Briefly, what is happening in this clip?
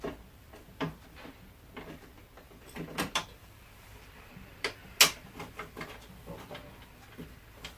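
Irregular clicks and light metallic knocks from hands and parts working inside a car door's metal shell while a window regulator is fitted.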